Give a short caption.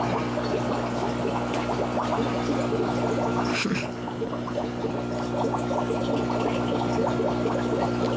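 Aquarium water running and bubbling over a steady pump hum, with a constant fine crackle of small bubbles.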